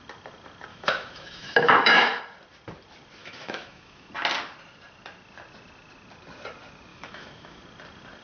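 Wooden boards being handled on a metal workbench: scattered clicks and knocks with two louder scraping rubs, about one and a half seconds in and again about four and a half seconds in.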